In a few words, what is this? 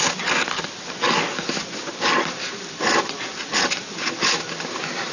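marker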